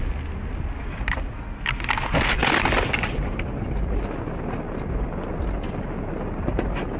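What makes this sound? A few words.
car crash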